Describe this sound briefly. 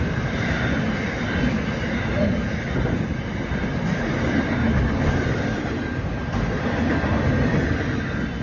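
SCT freight train's wagons rolling past close by: a loud, steady rumble of steel wheels on rail with clickety-clack over the joints.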